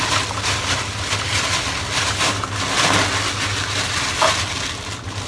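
Plastic bags rustling and crinkling in irregular handling, with a steady low hum underneath.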